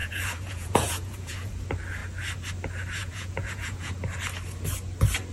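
An Apple Pencil tip on an iPad Pro's glass screen, making faint short scratchy strokes and light taps as lines are drawn, several a second.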